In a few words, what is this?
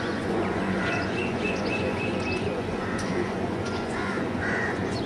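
crow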